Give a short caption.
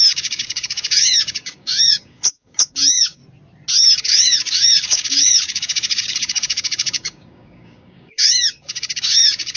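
Bird-lure recording of pelatuk beras and sogon calls.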